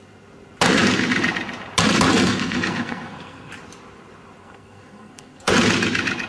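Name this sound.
pistol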